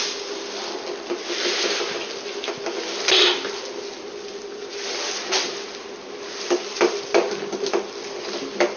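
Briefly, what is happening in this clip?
Scattered knocks and clatters of a cat playing with a feather wand toy, its paws and the toy striking the shelf and floor.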